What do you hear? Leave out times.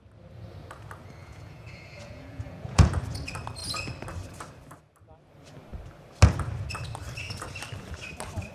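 Table tennis rallies: the plastic ball clicking off the bats and the table in quick back-and-forth exchanges, point after point, with a few loud sharp hits standing out.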